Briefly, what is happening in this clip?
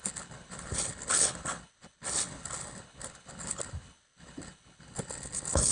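Handling noise from a phone with its microphone covered: rubbing, rustling and irregular bumps.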